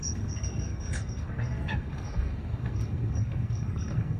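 A flock of water birds on a lake giving a few short, scattered calls, over a low steady rumble.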